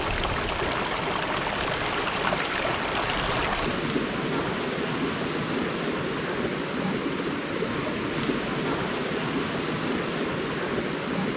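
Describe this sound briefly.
Shallow mountain stream running over rocks.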